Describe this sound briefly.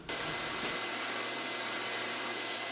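Drill press boring a hole in a wood block with a 5/8-inch forstner bit, while a shop vacuum hose draws off the chips: a steady motor whirr under a rush of suction.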